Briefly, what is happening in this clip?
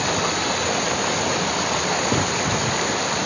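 Water rushing and splashing down a small stepped cascade into a foaming pool. It is a steady rush, with a few brief low rumbles.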